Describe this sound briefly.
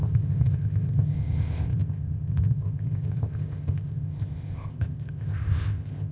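A steady low hum, with faint handling rustles and small plastic clicks as a gray 6-pin jumper connector is pushed into a golf car's wiring harness.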